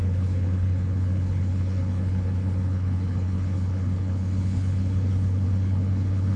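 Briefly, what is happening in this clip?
Heavy diesel earthmoving machinery running, a loud steady low engine drone.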